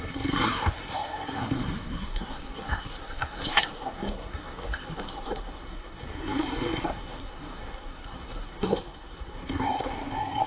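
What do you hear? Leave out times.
Hero Xpulse 200's single-cylinder engine being ridden over a rough dirt trail.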